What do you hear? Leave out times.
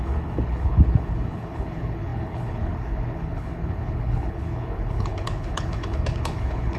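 Sharp plastic clicks of a Fujitsu Lifebook AH530 laptop's power button and keys being pressed.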